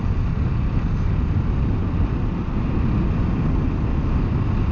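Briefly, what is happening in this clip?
Steady wind noise on the microphone of a Kawasaki Ninja 650 cruising at about 55 km/h, with the bike's parallel-twin engine running evenly underneath.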